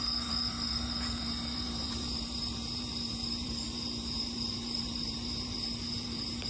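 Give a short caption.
An owl hooting: two runs of about five short hoots.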